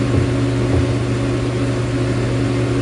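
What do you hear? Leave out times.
Steady low hum of a running appliance motor, unchanging, with a fainter drone above it.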